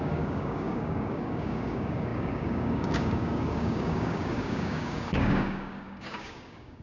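Steady rumbling noise, then a single loud thump about five seconds in, after which the noise falls away to a much quieter background.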